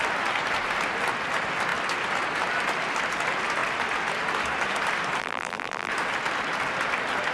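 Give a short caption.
Audience applauding steadily, a dense even clapping of many hands.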